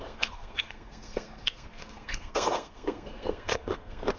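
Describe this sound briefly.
Close-miked eating of broth-soaked oden: wet slurping and biting into soft fish balls and fried tofu skin, with chewing and lip smacks.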